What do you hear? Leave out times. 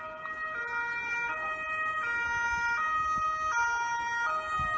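Two-tone police car sirens sounding high and low notes in turn, with more than one siren overlapping out of step.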